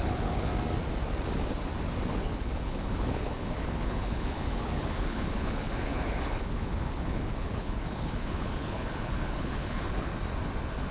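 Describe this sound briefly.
KTM Duke 390's single-cylinder engine and exhaust running at road speed under heavy wind rush.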